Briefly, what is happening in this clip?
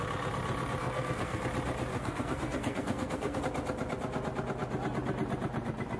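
Vintage tractor engines running as a line of old tractors drives slowly past, a steady low engine note.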